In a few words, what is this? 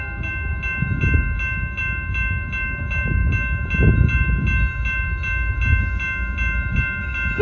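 train horn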